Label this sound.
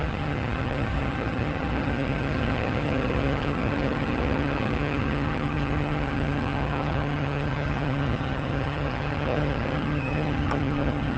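diesel engine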